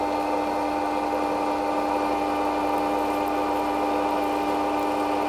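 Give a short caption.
Milling machine spindle turning a twist drill through a metal part held in a vise, fed at a slowish speed: a steady motor and spindle hum with the drill's cutting noise.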